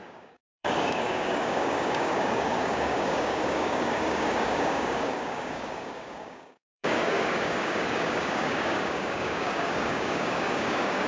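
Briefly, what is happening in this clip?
Shallow stream running fast over rocks and around stepping stones: a steady rush of water.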